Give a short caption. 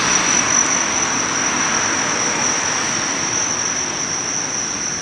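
Night insects, crickets, chirping in a steady, high, continuous trill.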